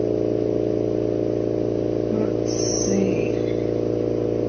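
Steady, even machine hum from equipment running beside the torch, with one short burst of hiss about three seconds in.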